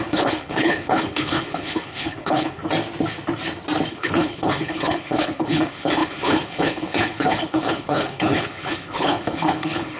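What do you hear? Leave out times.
Spatula scraping and knocking against a metal kadai as dried red chillies, garlic and curry leaves are dry-roasted and stirred, with no oil sizzle.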